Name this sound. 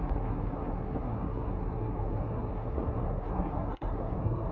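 traffic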